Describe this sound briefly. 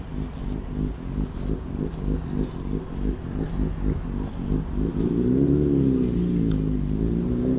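Motor vehicle engine running close by.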